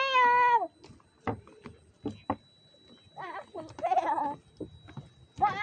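A child's high-pitched wordless squeal lasting about a second. Shorter cries follow around four seconds in and again near the end, with light footsteps tapping on wooden boardwalk planks between them.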